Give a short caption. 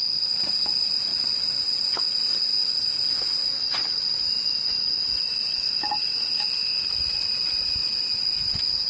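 Insects droning in a steady high pitch.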